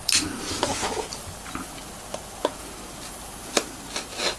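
A sharp click, then light scattered ticks and faint scraping as a pocket-knife blade slits the paper tax seal along the edge of a cigar box.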